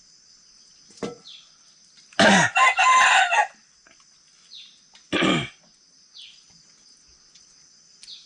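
A rooster crowing: one long multi-part crow about two and a half seconds in, then a shorter loud call about two seconds later.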